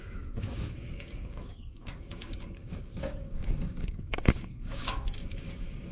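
Scattered light clicks and metal knocks of a small hand tool working the screws of the engine's aluminum cover as they are snugged down by hand, with one sharper click about four seconds in.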